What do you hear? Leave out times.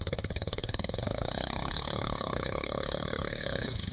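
Large single-cylinder dual-sport motorcycle engine thumping at low revs.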